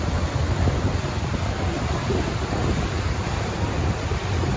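Steady low rumble under an even wash of wind and water noise, with no single event standing out.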